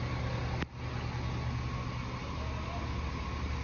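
A large engine running steadily and low-pitched, over the hiss of heavy rain.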